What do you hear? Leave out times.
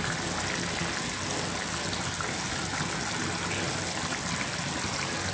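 Spiced gravy bubbling steadily in a pan on the gas flame, with coriander and gram-flour dumplings simmering in it.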